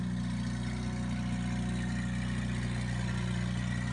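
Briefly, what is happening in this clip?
1953 Kohler generator's Waukesha gasoline engine starting.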